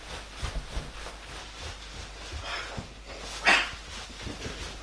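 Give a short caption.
Kitchen clatter: scattered knocks and clinks, with brief faint voices.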